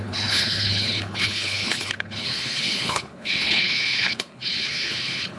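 Cockatiel chick, hand-fed and about 17 days old, giving raspy, hissing begging calls, about five long calls in a row with short breaks, the sound of a nestling asking to be fed.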